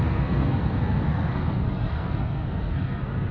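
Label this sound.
jet airliner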